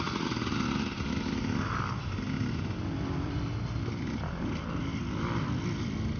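Motocross dirt bike engine running hard as it is ridden along the track, its note rising and falling repeatedly with the throttle.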